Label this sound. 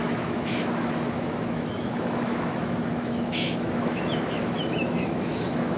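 bird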